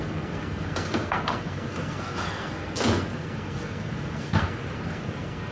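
A few clinks and knocks of stainless cookware and a small bowl being handled as cornstarch is mixed with water, the loudest a dull knock about two-thirds of the way through, over a steady low kitchen hum.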